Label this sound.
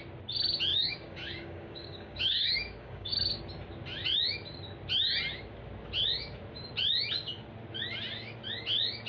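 canary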